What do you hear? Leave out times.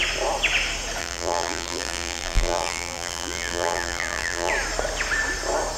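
Rainforest nature recording.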